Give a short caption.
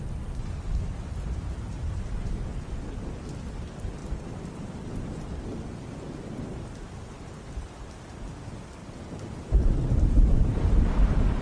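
Heavy rain pouring steadily, with thunder.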